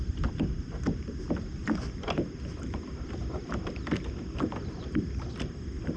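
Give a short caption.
Water lapping against a kayak's hull in small, irregular knocks and slaps, over a low rumble of wind on the microphone.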